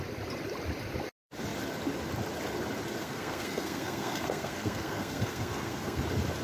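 Shallow stream running over rocks, a steady rush of water, with gusting wind rumbling on the microphone. The sound cuts out for a moment about a second in, then carries on.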